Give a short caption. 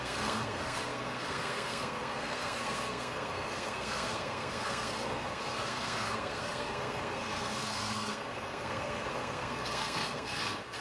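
Wood lathe's electric motor running with a steady hum while a hand-held turning chisel cuts into the spinning wooden baluster blank, giving a continuous scraping hiss of wood being shaved away.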